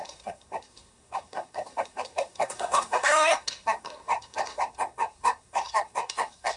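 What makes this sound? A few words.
chicken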